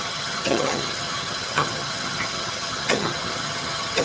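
A spoon clinks lightly against the metal milk boiler four times, about a second apart, as the heating milk is stirred, over the steady hiss of the gas burner.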